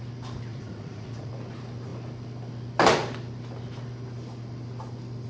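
Luggage bags dropped onto a stage floor, one short loud thump about three seconds in, over a steady low hum.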